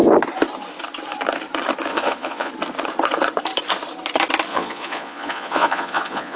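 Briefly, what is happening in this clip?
Cardboard packaging being handled: irregular scraping, rustling and tapping of cardboard as a toy car's box is opened and its insert slid out.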